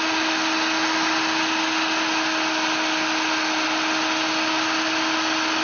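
Philips hand-held hair dryer running steadily: a constant motor hum over the rush of blown air.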